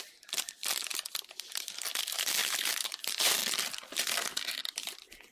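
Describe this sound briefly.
Plastic trading-card pack wrapper being torn open and crinkled by hand, an irregular crackling rustle.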